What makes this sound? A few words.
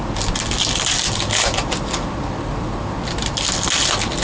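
foil wrapper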